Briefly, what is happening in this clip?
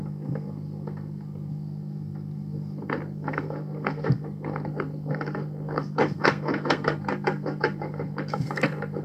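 A yellow-bellied slider nudging a stone around rocks in its aquarium.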